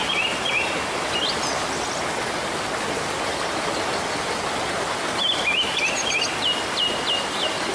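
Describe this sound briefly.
Steady rain hiss.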